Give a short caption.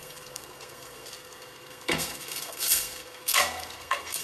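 Metal tongs clanking and scraping against the countertop oven's pan and rack while a roast is lifted out onto foil.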